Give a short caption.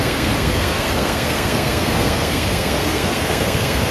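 Waterfall pouring steadily: a constant rushing of falling water.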